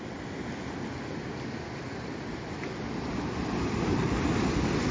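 Sea surf washing and breaking against a rock breakwater, a steady rush of water that swells louder about three seconds in.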